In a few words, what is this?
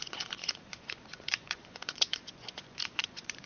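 card pack wrapper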